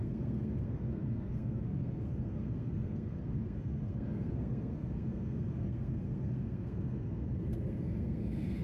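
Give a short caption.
Steady cabin noise of an Airbus A330 airliner on its landing approach, heard at a window seat beside its Rolls-Royce engine: a loud, even rumble of engine and airflow.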